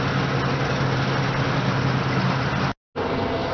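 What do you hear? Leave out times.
Claas Lexion combine harvester running steadily while cutting and threshing standing grain: a continuous engine and machinery drone with a steady hum.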